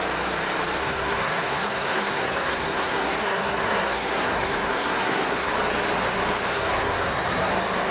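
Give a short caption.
Engine of a portable band sawmill running steadily.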